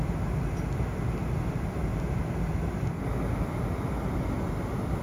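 Steady low rumble of cabin noise inside a Boeing 747-400 airliner in cruise.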